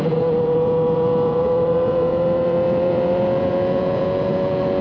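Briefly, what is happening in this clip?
Motorcycle engine running steadily on the road, heard from on board over a constant rush of noise.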